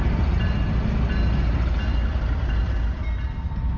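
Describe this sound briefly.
Diesel freight or passenger locomotive passing with its air horn sounding.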